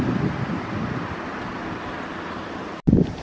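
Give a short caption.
Wind buffeting an outdoor microphone: a steady hiss with irregular low gusts.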